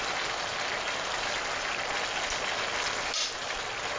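Minced beef and vegetable keema mixture simmering and sizzling in a frying pan as its juices cook down to nearly dry, with a steady crackle. A single sharp click about three seconds in.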